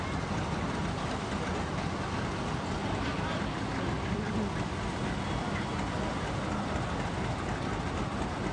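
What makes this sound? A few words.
tractor engine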